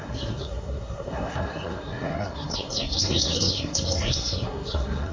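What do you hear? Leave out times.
Small birds chirping.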